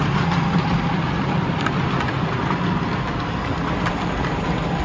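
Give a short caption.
00 gauge model trains running on the layout track: a steady motor hum and wheel rumble with a fine rolling hiss, and a few faint clicks.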